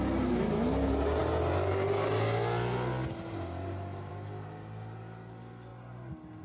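Two drag-racing cars launching side by side and accelerating hard down the strip, their engines revving with rising pitch. The sound is loud for about three and a half seconds, then fades as the cars pull away.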